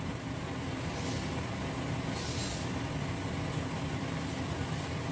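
Steady low rumble of a kitchen, with chicken fat frying in oil in a pan on a gas stove. A brief scraping hiss comes about two seconds in, and a single metal clink of a ladle near the end.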